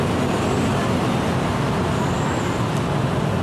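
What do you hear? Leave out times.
Steady city street traffic noise.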